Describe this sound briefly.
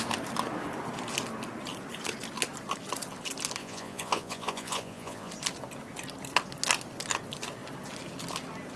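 A cat and a small dog chewing dry kibble: irregular crunches and clicks, close together and uneven throughout.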